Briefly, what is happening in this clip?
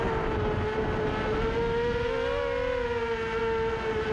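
Motor and propeller of a small low-flying aircraft running steadily as a pitched drone.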